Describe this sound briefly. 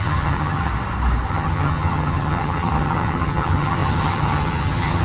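Amtrak stainless-steel passenger cars passing along the platform: a steady rumble of wheels on rail with a hiss of rolling noise.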